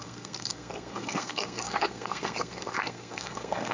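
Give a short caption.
Biting into and chewing a rice ball wrapped in nori seaweed close to a clip-on microphone: the sheet crackles and crunches irregularly between moist chewing sounds.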